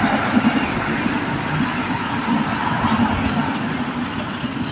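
Street traffic with a minibus driving past close by at the start, mixed with the steady rattle of a small wheeled trolley's plastic wheels rolling over brick paving.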